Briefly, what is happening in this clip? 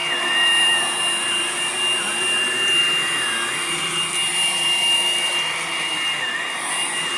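Hoover Blade Plus cordless stick vacuum running steadily, with a constant high motor whine and a lower tone that wavers up and down as it works.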